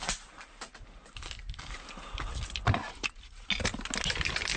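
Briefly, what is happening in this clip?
Aerosol spray-paint cans hissing in short and longer bursts as a graffiti piece is outlined and filled in, with scattered clicks and knocks from handling the can.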